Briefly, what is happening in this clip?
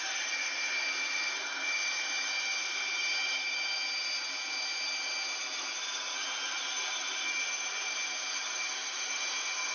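Bandsaw with a metal-cutting blade cutting through micarta, a loud steady rasping hiss over the motor's hum.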